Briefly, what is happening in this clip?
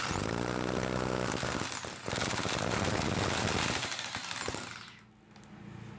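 Hitachi 440 W hammer drill running unloaded in hammer mode.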